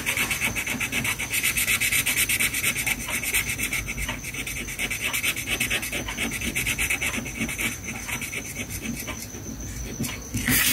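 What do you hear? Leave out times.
Blue colouring pencils scribbling on a colouring book page, a faint steady scratching of pencil on paper.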